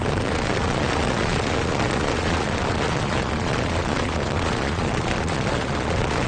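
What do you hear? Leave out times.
Two pulse jet engines running together, loud and steady without a break.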